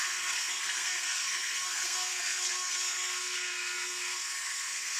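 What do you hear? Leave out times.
Electric disc sander running steadily against the wooden rifle stock.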